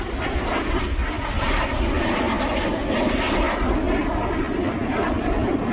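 Twin-engine MiG-35 fighter jet flying a display pass: a loud, steady rush of jet engine noise.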